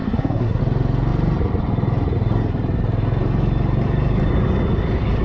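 A homemade trike's small gas engine running steadily under load as the trike is ridden over dirt, heard close up from a helmet mount.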